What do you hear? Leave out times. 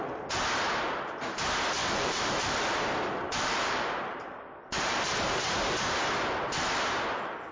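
AR-style rifle shots at an indoor range, over a dozen in all.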